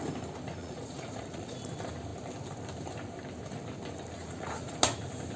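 Metal spoon scraping and stirring a dry flour-and-sugar mix in a bowl, soft and faint. A single sharp clink about four and a half seconds in.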